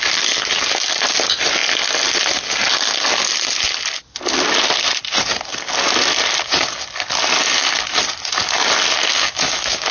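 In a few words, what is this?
slime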